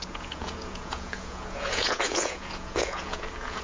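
Close-miked eating sounds of a person biting and chewing a fresh strawberry, with louder moments about two and three seconds in.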